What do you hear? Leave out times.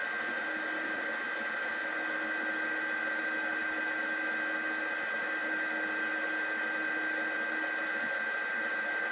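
Glowforge Pro laser cutter running a job on acrylic.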